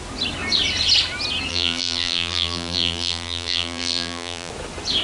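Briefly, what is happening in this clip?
Small birds chirping, many short calls in quick succession.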